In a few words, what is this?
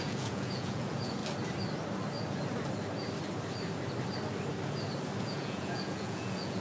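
bird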